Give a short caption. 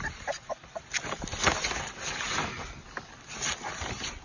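Young puppies, almost four weeks old, give several short high whimpers and squeaks. Between the calls comes a scratchy rustle and crinkle of kraft paper as they scramble over it.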